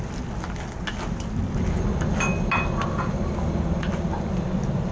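Wooden spatula stirring ground pork and diced carrots in a pan, with a few scrapes, knocks and clinks against the pan, the loudest a little under three seconds in, over a low steady hum.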